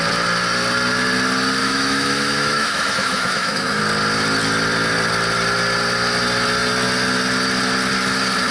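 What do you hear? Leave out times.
Lambretta SX 200 scooter's single-cylinder two-stroke engine running under way.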